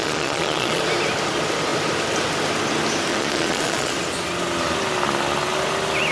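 Steady rushing wash of floodwater, with a car's engine hum coming in during the second half as the car drives through the flooded road.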